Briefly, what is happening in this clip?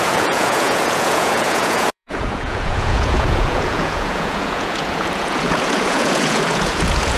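Fast river current rushing steadily.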